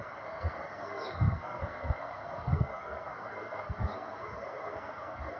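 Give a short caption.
Steady hiss of onions frying with mince and bitter gourd in a steel pot on a gas stove, with a few dull knocks as the spoon stirs the pot.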